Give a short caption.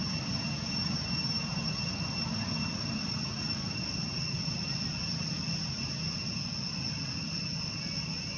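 Insects in the forest, likely cicadas or crickets, droning steadily with a constant high-pitched whine, over a low steady rumble.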